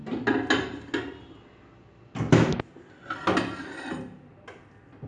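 Clunks and clatter of a glass baking dish being handled in and out of a microwave oven and the oven door being worked, a sharp knock at the start and a louder clunk about two seconds in.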